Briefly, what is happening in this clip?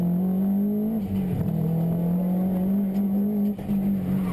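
Rally car engine heard from inside the cockpit, revving hard and repeatedly rising and falling in pitch with gear changes and lifts between corners.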